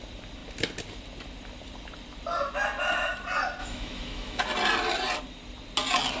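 A metal ladle stirring and scraping through thick gravy in an aluminium wok: a light knock about half a second in, then two louder scraping strokes near the end. In between, a short pitched call sounds in the background.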